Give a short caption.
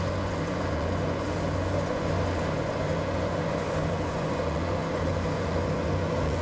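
Heavy diesel engines of large articulated tractors, a Rába-Steiger and a Kirovets K-700, running steadily as the tractors drive over chopped silage to pack it down.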